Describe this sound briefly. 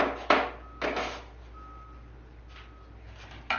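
Handling noise as a silk leaf stem is pushed into a wicker basket arrangement.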